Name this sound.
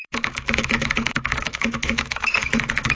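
keyboard typing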